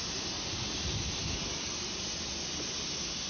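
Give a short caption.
Steady airy hiss.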